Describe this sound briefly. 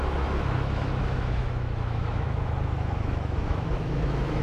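Modenas GT128's small single-cylinder four-stroke engine running under way.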